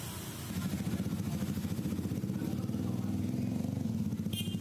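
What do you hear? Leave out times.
A motorcycle engine running steadily close by.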